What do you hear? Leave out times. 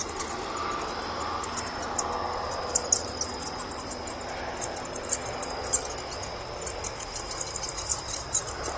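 A roosting bat colony chittering: dense, irregular, very high-pitched clicks and squeaks over a thin steady high whine.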